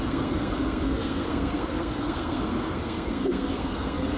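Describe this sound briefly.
Wind gusting, rumbling steadily on the microphone, with a faint wavering low hum and a couple of short sliding tones.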